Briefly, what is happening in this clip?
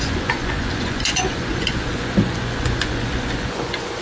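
Small parts and tools being handled during hand assembly.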